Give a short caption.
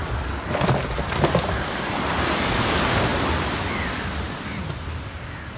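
Sea waves breaking and washing up on a beach.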